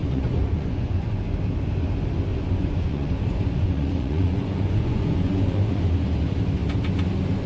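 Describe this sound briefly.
Tractor and forage harvester running together while chopping corn silage: a steady, low engine rumble.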